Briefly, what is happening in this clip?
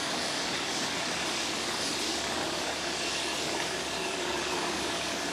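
Jet airliner engines running: a steady rumble and hiss with a faint high whine.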